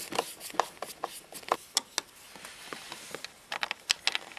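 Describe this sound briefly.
Screwdriver backing screws out of a plastic battery-compartment panel on a scooter floorboard.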